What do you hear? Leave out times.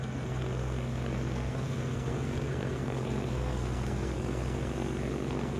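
Kubota LX2610 compact tractor's diesel engine running at steady high revs while its front-mounted snowblower throws snow.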